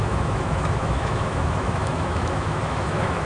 île Percée, Moëlan-sur-Mer, France - Ile Percée NW
Little animals in the water and rocks, Zoom H6